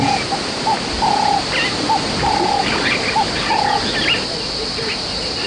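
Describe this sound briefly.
Wetland animal calls.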